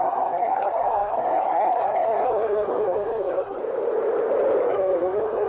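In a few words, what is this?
noise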